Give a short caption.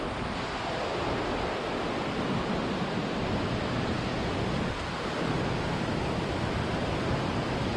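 Waterfall rushing.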